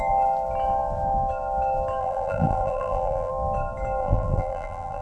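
Wind chimes ringing in the wind: several overlapping tones hold and are struck afresh every second or so. Low wind rumble on the microphone swells now and then underneath.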